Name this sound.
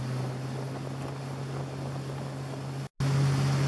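motorboat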